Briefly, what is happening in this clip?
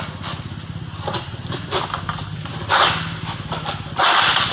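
Oil palm fronds rustling and snapping as a long-pole harvesting sickle is worked in the palm crown, with short scrapes and cracks.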